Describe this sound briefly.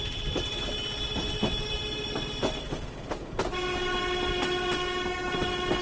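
Nilgiri Mountain Railway train running, with a long, steady, high-pitched tone held over the rumble of the wheels.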